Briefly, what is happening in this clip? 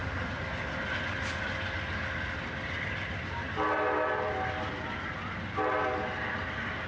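Amtrak Silver Meteor passenger cars rolling past with a steady rumble of wheels on rail. The departing locomotives' horn sounds four chord blasts a little way off: two short ones.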